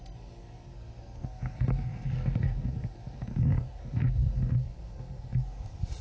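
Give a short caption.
A Key deer nosing at the camera close up: loud low rumbles and bumps from its muzzle rubbing the microphone.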